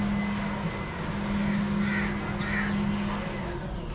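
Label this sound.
dough slapping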